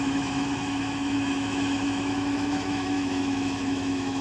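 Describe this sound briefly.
Sonalika 750 tractor engine working steadily under load while it drives a PTO-mounted forage harvester chopping standing maize. A steady whine from the harvester's spinning cutter and blower sits over the engine's running.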